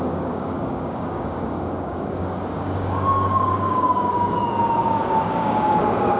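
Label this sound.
police siren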